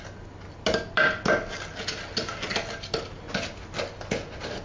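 Wooden spoon stirring egg and brown sugar in a glass mixing bowl: irregular scrapes and light knocks of the spoon against the glass, the sharpest few about a second in.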